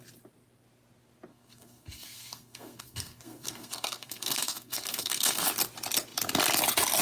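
A baseball card pack's wrapper being torn open and crinkled by gloved hands. A dense run of crackling starts about three and a half seconds in, after a nearly silent start.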